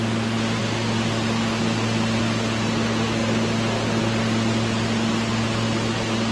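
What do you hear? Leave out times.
Steady hum and even rushing noise of a subway station platform: a low mechanical hum that holds steady under a constant hiss, with no train moving.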